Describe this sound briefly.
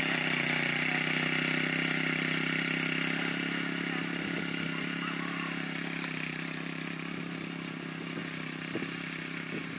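Motorcycle engine running at a steady note that slowly fades as the bike rides away.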